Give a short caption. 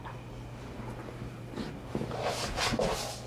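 Two dogs play-wrestling on a cushioned fabric dog bed: scuffling and rustling of the bed cover.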